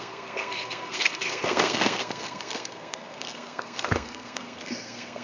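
Handling noise from a handheld camera being moved about, with rustling and a soft low thump about three and a half seconds in and another near the end.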